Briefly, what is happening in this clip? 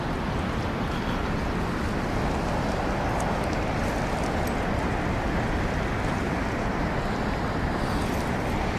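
Steady rushing noise of the current below a dam, mixed with wind on the microphone.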